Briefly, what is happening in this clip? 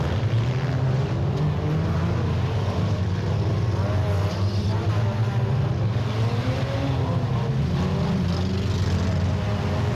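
A pack of enduro race cars running laps, several engines revving up and falling back as they pass, loud throughout.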